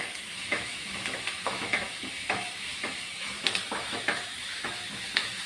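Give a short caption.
Chopped onions sautéing in hot oil in a non-stick kadai, sizzling steadily while a wooden spatula stirs and scrapes through them with irregular light clicks.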